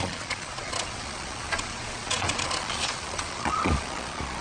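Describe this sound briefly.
Scattered faint clicks and knocks from the metal hooks and swivels of a ninja line's hanging grips as they are grabbed and swung on.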